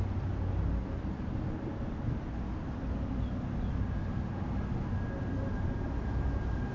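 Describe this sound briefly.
Steady low rumble of road traffic.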